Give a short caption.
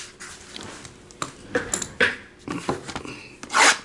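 Clear plastic shrink wrap on a trading-card box being slit and torn open.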